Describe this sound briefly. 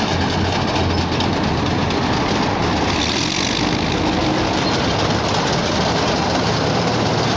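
Soviet heavy armour (an ISU-152 self-propelled gun and an IS-3 heavy tank) running on V-2 V12 diesel engines. The noise is loud and steady.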